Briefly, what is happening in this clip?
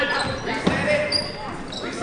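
A basketball being dribbled and bouncing on a hardwood gym floor, with players' and spectators' voices echoing in the large gym.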